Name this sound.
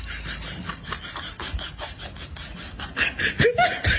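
laughter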